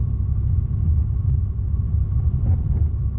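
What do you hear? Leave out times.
Tecnam P2002JF's Rotax four-cylinder engine and propeller running at low power while taxiing, heard from inside the cockpit as a steady low rumble.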